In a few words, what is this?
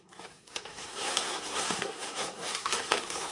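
baking paper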